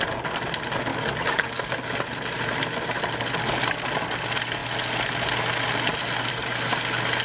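KitchenAid mini food processor running, its blade chopping chunks of raw carrot: a loud, dense crackling rattle that starts suddenly and runs steadily.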